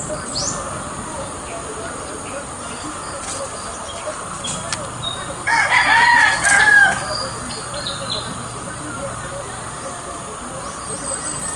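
A rooster crowing once, about halfway through: a single call lasting about a second and a half.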